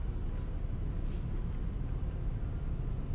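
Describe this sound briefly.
Steady low rumble of a freight train rolling slowly past, an EH500 electric locomotive hauling container wagons, blended with distant city traffic noise.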